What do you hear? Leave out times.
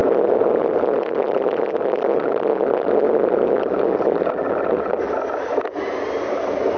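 Steady rush of wind and tyre noise on a bike-mounted camera as the bicycle rolls along an asphalt street.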